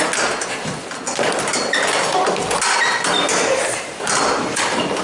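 Chairs knocking, clattering and squeaking against the floor as a row of seated people shifts them around.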